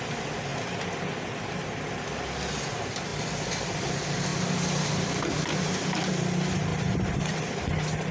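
A low, steady engine hum that grows louder through the middle and then eases, with a handful of sharp clicks and taps about halfway through and again near the end.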